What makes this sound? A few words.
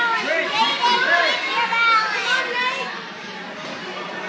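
children's voices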